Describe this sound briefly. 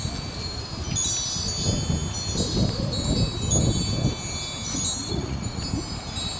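A wind chime ringing irregularly in the wind, many short high tones overlapping, over gusty wind rumbling on the microphone.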